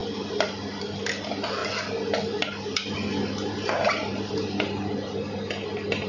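A metal spoon stirring a watery potato curry in an aluminium pot, with irregular clinks and scrapes against the pot's side. A steady low hum runs underneath.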